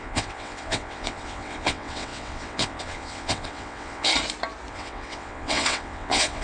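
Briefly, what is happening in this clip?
A small metal hand trowel digging and scraping into soil.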